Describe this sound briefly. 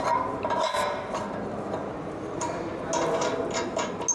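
Irregular metallic clicks, clinks and scraping as the carbide tray of a calcium carbide acetylene generator is locked back in place and its two side nuts are tightened by hand. The nuts are tightened to keep the acetylene from leaking. A faint steady hum runs underneath.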